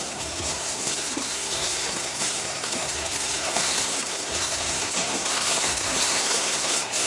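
Heavy, wind-driven rain pelting the windshield and body of a moving car, heard from inside the cabin along with tyre and road noise. A low hum underneath pulses about once every second and a bit.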